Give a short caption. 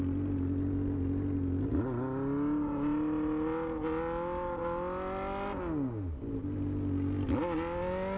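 Honda Hornet 600's inline-four engine running through a stainless steel exhaust under hard riding.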